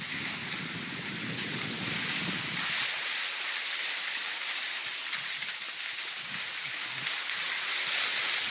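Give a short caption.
Wind gusting across a phone's microphone, low buffeting that comes and goes over a steady hiss.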